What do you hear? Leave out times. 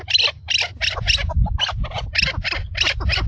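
Chukar partridges calling.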